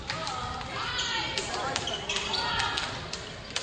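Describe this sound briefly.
Chatter of players and spectators in a school gymnasium, with short sharp knocks scattered throughout from a basketball bouncing on the hardwood floor.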